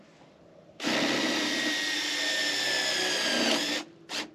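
Cordless drill driving a bolt into the grain bin wall, running steadily for about three seconds with its pitch sinking slightly before it stops abruptly. Two short clicks follow near the end.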